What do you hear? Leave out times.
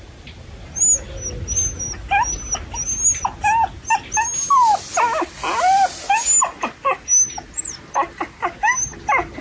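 A small dog whimpering.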